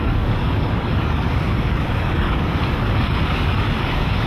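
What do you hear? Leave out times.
Wind buffeting the microphone over rushing water and a motorboat running at speed, all steady.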